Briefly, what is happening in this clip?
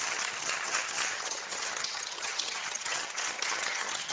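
Audience and cast applauding, a steady clatter of many hands clapping.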